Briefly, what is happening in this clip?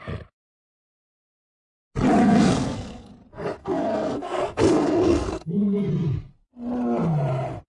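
Tiger roaring in two bouts.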